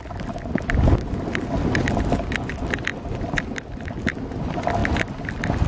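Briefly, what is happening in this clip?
Wind buffeting the microphone with a low rumble over the hiss and scrape of skis sliding fast down a snow slope, swelling and easing in waves.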